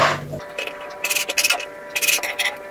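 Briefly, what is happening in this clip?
Kitchen knife working a salmon fillet on a wooden cutting board: a few short scrapes and cuts.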